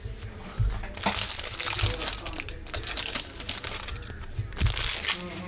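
Foil wrapper of a trading-card pack crinkling and tearing as it is handled and opened, in bursts of crackle that are thickest about one and a half seconds in and again near the end.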